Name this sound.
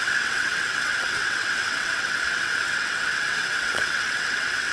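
river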